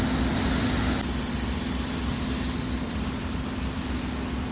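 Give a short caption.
A sailboat's auxiliary engine running steadily while motoring, a low drone under wind and water rush.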